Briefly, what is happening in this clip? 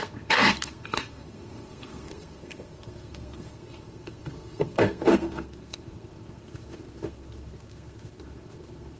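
Hollow plastic toy kitchen containers clacking as they are picked up and set down on a table: a few faint taps.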